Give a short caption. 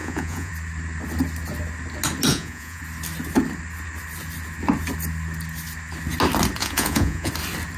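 Scattered clicks and knocks of hard plastic car parts being handled and fitted.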